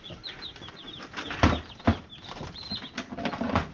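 Newly hatched chicks peeping in short, high cheeps, with a couple of sharp knocks about halfway through as the incubator's clear plastic dome lid is handled and set back on its base.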